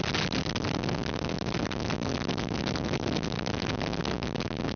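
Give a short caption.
Wind rushing over the microphone of a motorcycle at highway speed, with engine and road noise beneath. The rush swells louder a few times.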